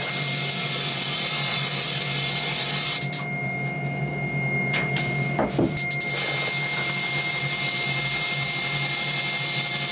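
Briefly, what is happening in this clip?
Powder coating booth and electrostatic spray gun running: a steady rushing air noise with a high whine and a lower hum.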